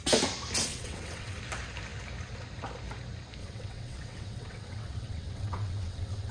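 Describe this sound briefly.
Piston filler dispensing liquid into a collapsible plastic bottle.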